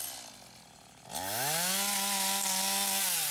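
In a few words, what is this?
chainsaw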